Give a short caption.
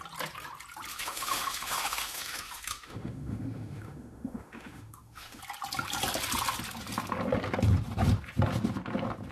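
Wet squelching and sloshing as soaked black-eyed beans are squeezed and rubbed by hand in a bowl of water, a stage in loosening their skins.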